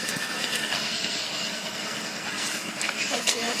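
Distant CN GP38-2W diesel switcher locomotive running steadily as it moves a cut of freight cars through the yard, heard as a faint steady drone under open-air noise. A voice comes in near the end.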